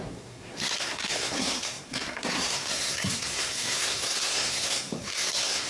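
Packaging crinkling and rustling as an item is unwrapped and handled by hand, a continuous busy crackle that swells and fades.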